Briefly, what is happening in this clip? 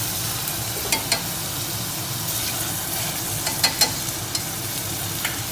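Chopped tomatoes and shallots sizzling in hot oil in a pot while being stirred, the utensil knocking against the pot a few times, over a steady low hum.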